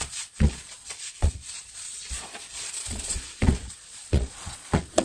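Handling and movement noise close to the microphone: irregular rustles, light knocks and dull low thumps, about a dozen, as a person in a nylon puffer jacket moves about and handles things.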